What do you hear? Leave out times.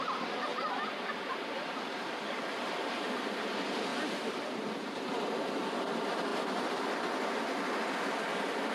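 Ocean surf breaking and washing up a sandy beach in swells.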